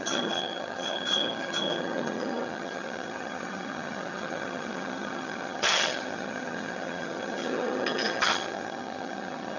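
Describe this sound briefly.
Connecting-rod cap grinder's motor and stone running steadily.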